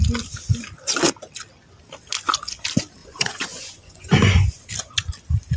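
A person chewing and eating sea urchin roe close to the microphone: wet mouth sounds with scattered sharp clicks and smacks.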